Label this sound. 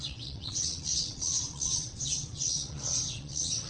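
bird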